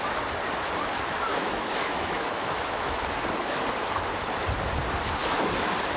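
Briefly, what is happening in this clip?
Water rushing steadily out of the bottom of a water slide into its splash pool, with wind buffeting the microphone in uneven low rumbles.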